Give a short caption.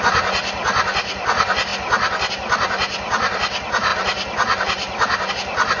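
Starter motor cranking a cold Audi 2.5 TDI V6 diesel with all its glow plugs removed, for a compression test.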